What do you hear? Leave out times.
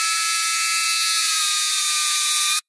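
Electric angle grinder running a fine-grit sandpaper disc on a backing pad over a steel knife blade: a steady high motor whine whose pitch wavers slightly.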